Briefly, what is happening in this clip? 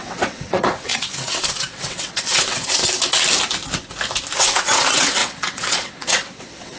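Plastic shrink wrap being torn open and peeled off a sealed Panini Obsidian football card hobby box.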